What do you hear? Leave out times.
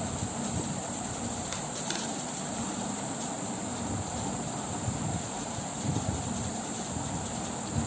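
A steady high-pitched whine that does not change, over a low rumbling background noise.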